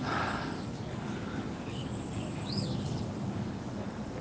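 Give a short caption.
Forest ambience: a steady low rumble with a few short, high bird chirps.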